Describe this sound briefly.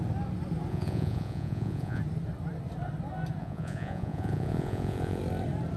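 Busy street traffic: small motorcycle and motor-rickshaw engines running close by in a continuous low rumble, with voices of people around.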